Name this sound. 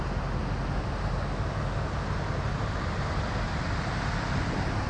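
pickup truck tailgate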